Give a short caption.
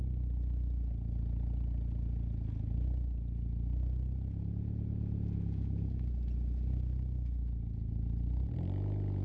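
Peugeot 206's exhaust, heard close to the tailpipe while driving.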